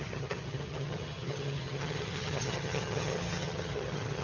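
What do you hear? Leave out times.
Cars of a CSX mixed freight train (boxcars, covered hoppers and tank cars) rolling past: a steady noise of steel wheels on rail, with wheels clicking over rail joints.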